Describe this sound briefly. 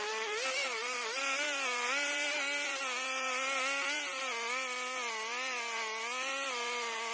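Petrol brush cutter running.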